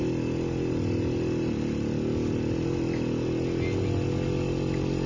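Motorcycle engine of a Philippine tricycle running steadily at low speed, heard from the sidecar, with a slight dip in engine pitch about two seconds in.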